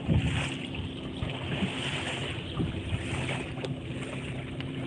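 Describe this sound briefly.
Small wooden motor fishing boat under way: its engine runs with a steady hum while water rushes and splashes along the hull and wind buffets the microphone.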